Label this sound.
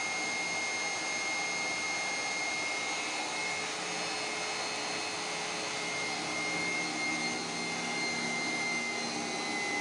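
power drill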